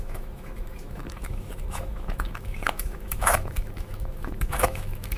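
People eating chicken curry and rice by hand: chewing and crunching, with a scatter of short sharp clicks, the loudest about three and a half seconds in.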